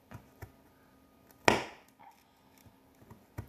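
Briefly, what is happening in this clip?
Knife chopping through a raw carrot on a paper plate.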